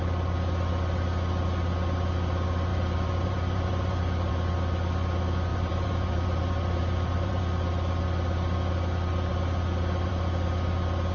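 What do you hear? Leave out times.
Beko WTK104121W washing machine running its first intermediate spin on the eco 60°C programme: a steady, unchanging deep motor hum as the drum turns with wet, sudsy laundry.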